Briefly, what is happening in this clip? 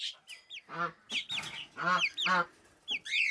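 Chickens squawking and clucking.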